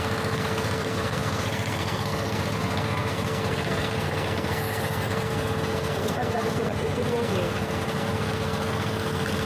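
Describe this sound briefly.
An engine running steadily at an unchanging speed, a constant drone with a steady hum.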